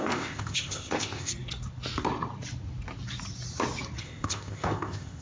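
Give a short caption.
Tennis ball struck back and forth in a rally.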